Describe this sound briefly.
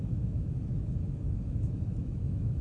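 Steady low rumble of an Airbus A380 heard from inside the upper-deck cabin in flight: airflow and engine noise as the airliner descends.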